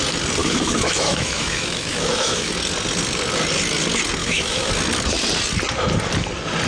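Single-speed mountain bike being ridden over a dirt trail: steady tyre and riding noise with scattered short knocks and rattles from the bike.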